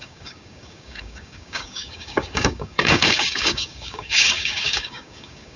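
Paper page of a picture book being turned by hand: a few sharp crackles of handling about two and a half seconds in, then a brief paper rustle a second or so later.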